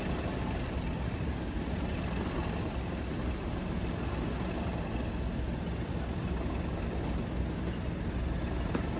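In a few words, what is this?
diesel locomotive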